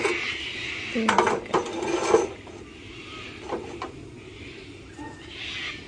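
A frying pan is set down and shifted on the metal pan supports of a portable gas camping stove, with a few quick clanks and scrapes between one and two and a half seconds in, over the steady hiss of the lit burner.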